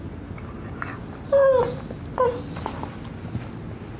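Entlebucher mountain dog making two short whining 'talking' vocalizations about a second apart, the second a quick falling note.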